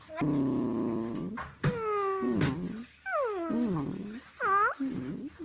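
A pet dog "talking back": a string of about six drawn-out grumbling whines that slide down and up in pitch, the longest lasting over a second.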